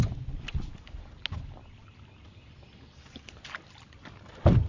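Knocks and thumps on the deck of a bass boat: a short group at the start, then a louder run of them near the end.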